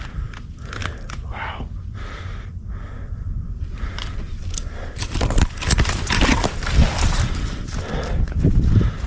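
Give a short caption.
A dog moving over dry grass and dead leaves, close to the microphone: irregular rustling and crunching.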